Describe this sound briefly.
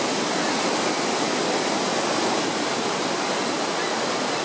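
Bridal Veil Falls at Niagara Falls, heard up close at its base: a loud, steady rush of falling water crashing onto the rocks.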